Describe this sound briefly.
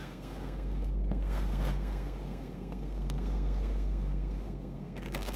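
Thin plastic raincoat rustling and crinkling as it is pulled off and handled, in uneven swells.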